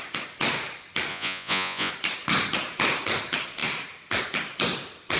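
Tap shoes striking a wooden studio floor in a fast, even run of steps, about four sharp taps a second, each ringing briefly in the room.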